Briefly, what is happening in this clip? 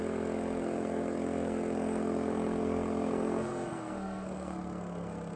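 Westinghouse iGen2200 inverter generator engine running steadily under a heater load.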